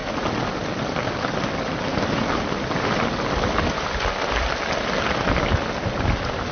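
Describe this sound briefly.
Heavy rain falling steadily, loud on the tarp canopy overhead and on the ground around it.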